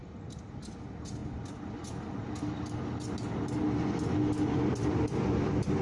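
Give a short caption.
GE C18MMi (CC 204) diesel-electric locomotive approaching slowly and passing close by, its engine growing louder.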